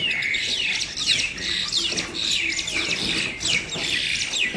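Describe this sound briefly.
Mynas fighting: a loud, continuous chatter of harsh, overlapping calls from several birds at once.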